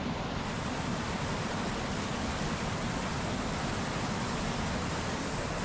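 Mountain stream cascading over boulders: a steady, loud rush of water.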